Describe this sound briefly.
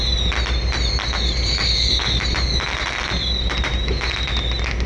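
Engine of a fishing boat under way, a steady low rumble mixed with wind and sea noise.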